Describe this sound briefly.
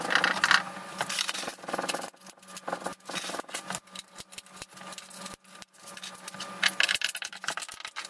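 Irregular clicking and clattering of plastic T-Lock tile-leveling clips and wedges, and large porcelain floor tiles being set and handled, coming in bunches of quick clicks.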